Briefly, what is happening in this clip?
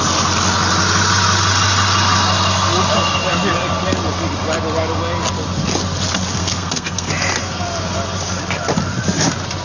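A fire department emergency vehicle's engine idling with a steady low hum.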